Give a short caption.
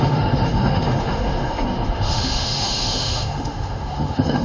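Scuba diver breathing through a regulator underwater.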